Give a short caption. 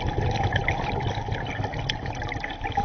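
A scuba diver breathing through a regulator, heard underwater.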